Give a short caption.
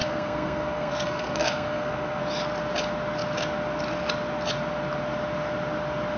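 Whittling knife paring small chips off a wooden carving: a scatter of short, faint scrapes and clicks. A steady hum with one constant tone runs underneath.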